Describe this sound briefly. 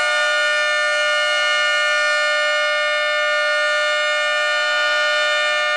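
Federal Signal 3T22B single-phase three-tone storm siren winding up.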